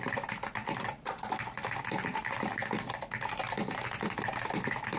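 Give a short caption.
Typing on a 60% mechanical keyboard with tactile Salmon Alps switches lubed with RO59, in a solid walnut wood case with AEK keycaps: crisp, fairly high-pitched clacks rather than a deep thock.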